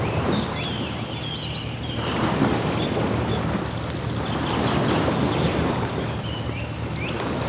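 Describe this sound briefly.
Outdoor shoreline ambience.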